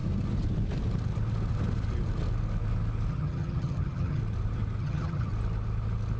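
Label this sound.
airplane engine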